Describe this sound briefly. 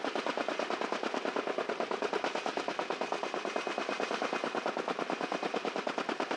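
Kaman K-MAX helicopter's intermeshing twin rotors beating in a rapid, steady chop, with a faint high steady whine above it.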